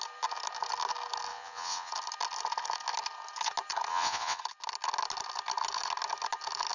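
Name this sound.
impact driver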